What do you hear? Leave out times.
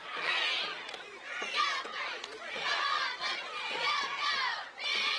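Football crowd in the stands shouting and cheering, many voices overlapping without a break.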